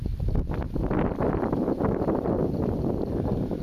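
Wind buffeting the microphone: a loud, rushing noise with scattered crackles, heaviest through the middle.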